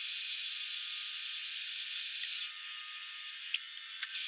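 Steady hiss of an engine lathe running with a bronze workpiece spinning in the chuck. About two-thirds of the way through it drops quieter, with two faint clicks, and it comes back up just before the end.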